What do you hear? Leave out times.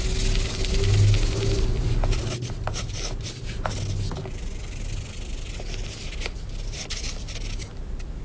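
Pencil scratching on sketchbook paper while drawing and hatching.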